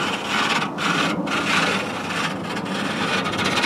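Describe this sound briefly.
Flat file in a saw jointer rasping along the tops of a hand rip saw's teeth, stroke after stroke with short breaks, jointing the teeth level.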